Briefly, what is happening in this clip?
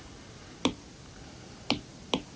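Apple Pencil tip tapping on an iPad's glass screen: faint, sharp clicks at irregular spacing, about nine in all.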